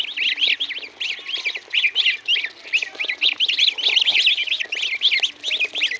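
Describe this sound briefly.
Two-day-old goslings peeping continuously, many rapid high chirps overlapping as they feed.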